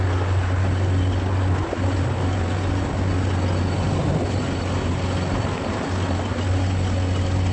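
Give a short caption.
Road Zipper barrier transfer machine's engine droning steadily as it moves along the lane barrier, with passing car traffic.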